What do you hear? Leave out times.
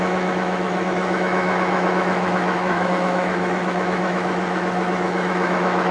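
Electric countertop blender motor running steadily at one speed, mixing a liquid cake batter as flour is spooned in.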